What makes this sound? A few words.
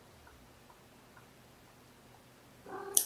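kitten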